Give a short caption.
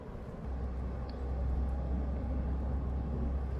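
Steady outdoor noise by the sea.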